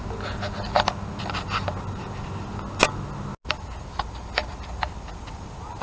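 Scattered light clicks and knocks, with one sharp click about three seconds in; the sound drops out for a moment just after it.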